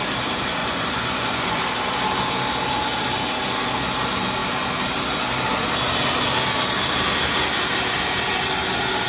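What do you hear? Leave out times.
Griggio BS-740 band resaw running and resawing a wooden board fed through its roller power feeder.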